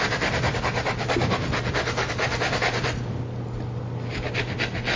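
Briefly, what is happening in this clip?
Lemon rind being grated on a small handheld grater, a run of quick, even rasping strokes.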